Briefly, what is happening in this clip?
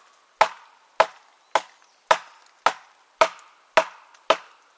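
TOPS Tom Brown Tracker knife chopping into a dead log.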